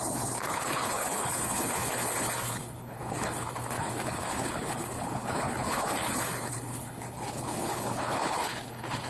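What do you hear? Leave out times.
Cardboard cereal box and its plastic inner bag being handled and opened: rustling and crinkling in spells.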